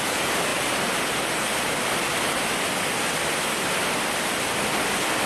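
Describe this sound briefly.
Water rushing steadily down an enclosed tube water slide, an even, full hiss of flowing water.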